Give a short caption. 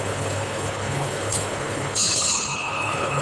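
Metal spoon stirring and scraping a crumbly mixture in a nonstick frying pan on an induction cooktop, with small scattered clicks over a steady low hum.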